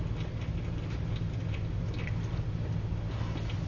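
Engine oil trickling and dripping from the oil filter mount of a 1969 Ford F-250 into a drain pan after the filter is removed, with small wet ticks over a steady low hum.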